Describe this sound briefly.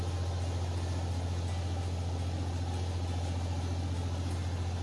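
Motor boat's engine running at a steady low drone while under way, with the rush of water and wind over it.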